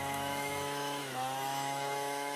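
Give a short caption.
Small gasoline engine on lawn equipment cutting tall grass.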